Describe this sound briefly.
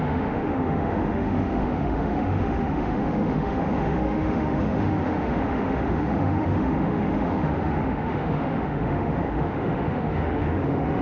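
Keisei 3000 series electric commuter train running at steady speed through a tunnel, heard from inside the car: a continuous, even roar of wheels on rails.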